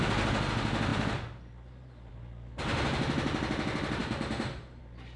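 Demolition machinery working rubble and masonry: two loud bursts of rapid, machine-gun-like rattling strikes, the first at the start and the second about two and a half seconds in, each lasting under two seconds. An engine runs steadily underneath.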